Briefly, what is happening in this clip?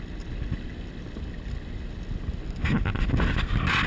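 Water splashing and sloshing, with rustles and knocks of the GoPro being handled, as the camera is pushed into a shallow garden pond.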